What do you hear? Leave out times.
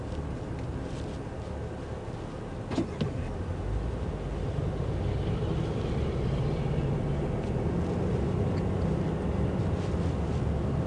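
Car driving on city streets, heard from inside: steady engine and road noise.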